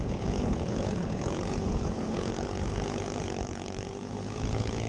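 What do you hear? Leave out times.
Racing go-kart's single-cylinder clone engine heard from on board at full race pace, its pitch rising and falling again and again as it lifts into the turns and pulls out of them, under a steady rush of wind on the microphone.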